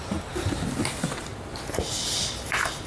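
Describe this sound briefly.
Cardboard box being opened by hand.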